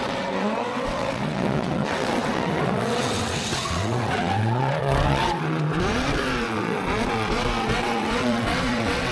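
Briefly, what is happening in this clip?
Car engine revving hard, its pitch swinging up and down again and again, with tyres squealing as in drifting or a burnout.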